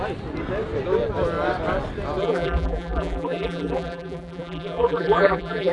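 Men's voices talking and calling out at a moderate level, with a louder voice from about five seconds in.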